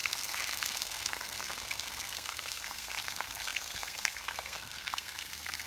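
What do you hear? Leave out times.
Fish frying in hot oil in a pot over a wood fire: a steady sizzle with many small crackling pops.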